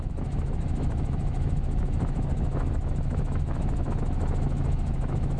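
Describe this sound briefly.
Robinson R44 helicopter in steady cruise, its engine and rotor heard from inside the cabin as a steady, unbroken low drone.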